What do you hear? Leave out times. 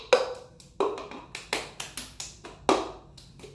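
Cup-rhythm routine: hand claps alternating with a plastic cup being tapped, lifted and knocked down on a granite countertop, a quick, even rhythm of sharp knocks.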